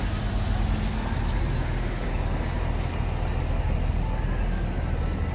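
City bus engine running as it pulls through an intersection, a steady low rumble mixed with passing car traffic.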